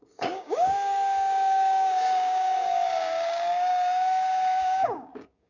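Air die grinder with a carbide burr spinning up to a steady high whine over a hiss of exhaust air, grinding a V-groove into a cast-iron hand wheel. The pitch sags slightly near the middle, and about five seconds in the grinder shuts off and its pitch falls as it winds down.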